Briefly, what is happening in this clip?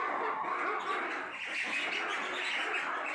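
Black-and-white ruffed lemurs giving their loud group call, a dense chorus of harsh calls from several animals.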